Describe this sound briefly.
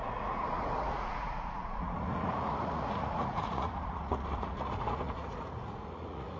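Subaru cars accelerating away one after another, their engines revving up through the gears with loud exhaust sound. There are four separate passes, each cut off suddenly. The loudest are the first, a blue Subaru Impreza WRX STI hatchback pulling out, and the last, a silver Subaru Forester.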